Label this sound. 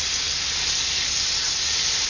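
frying food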